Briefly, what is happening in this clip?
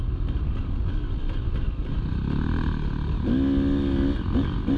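Dirt bike engine heard from on the bike, revving up and easing off again and again as it is ridden, its pitch climbing on each pull of the throttle and dropping away on the lift-offs. A rough rumble and rattle from the ride over the bumpy dirt runs underneath.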